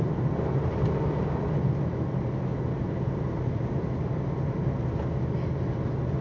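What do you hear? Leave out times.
Detroit Diesel Series 60 diesel engine of a 2002 MCI D4000 coach, heard from inside the bus as it runs, a steady low drone with scattered knocks and rattles.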